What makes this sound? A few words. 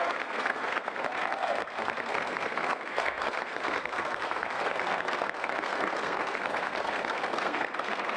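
applause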